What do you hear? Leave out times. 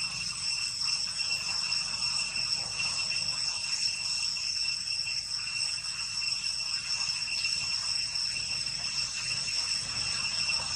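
Insects in the forest undergrowth, crickets or cicadas, droning: a steady high-pitched chorus held at a constant pitch.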